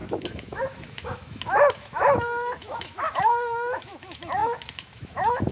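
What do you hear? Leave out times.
Several dogs barking and yelping excitedly in a rapid, overlapping string, with a few longer held howling calls, as they chase down a herd of collared peccaries.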